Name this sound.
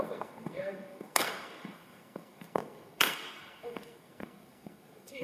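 badminton racket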